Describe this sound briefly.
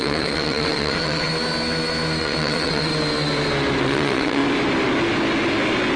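Mobile telescopic crane's engine running continuously.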